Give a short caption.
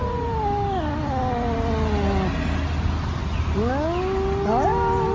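Two cats yowling at each other in a face-off, the drawn-out threat calls of a standoff. The long wailing calls slide up and down in pitch and overlap.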